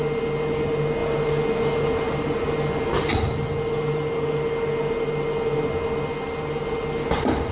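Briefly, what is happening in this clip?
Butter rework pump and slicing system running with a steady hum.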